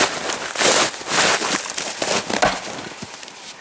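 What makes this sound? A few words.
axe chopping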